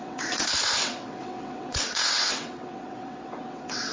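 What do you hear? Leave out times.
MIG welder laying a series of short tack welds on a sheet-steel body seam.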